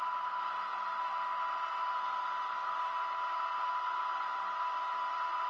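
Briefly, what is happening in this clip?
Simulated air compressor of an ÖBB 4020 electric multiple unit, played by an H0 model's ESU LokSound 5 sound decoder through its small loudspeaker: a steady hiss with a high, even hum running down while the train stands.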